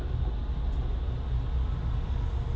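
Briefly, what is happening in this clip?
Coupled pair of Pragoimex T3R.EV trams running, heard from the cab: a steady deep rumble of wheels on rail.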